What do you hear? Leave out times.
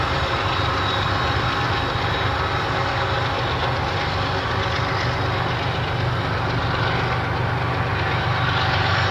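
Manifest freight train running past: a steady rumble from the diesel locomotives and rolling cars.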